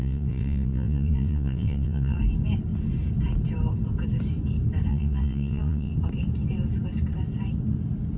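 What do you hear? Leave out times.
Jet airliner cabin noise while taxiing after landing: a steady low rumble of the engines and cabin air.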